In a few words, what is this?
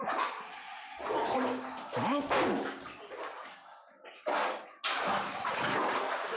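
water splashing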